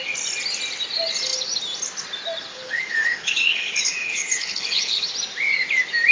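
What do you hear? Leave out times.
Small birds singing and chirping in the bushes, many short twittering calls overlapping throughout.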